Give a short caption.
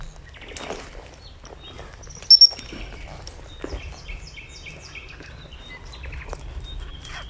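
Two short, loud blasts of a gundog whistle on one flat high pitch.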